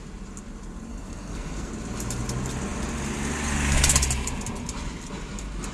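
A motor vehicle passing by: its engine sound swells to its loudest about four seconds in, then fades away.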